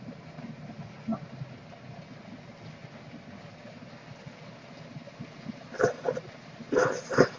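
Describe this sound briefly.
A person slurping stir-fried ramen noodles off chopsticks.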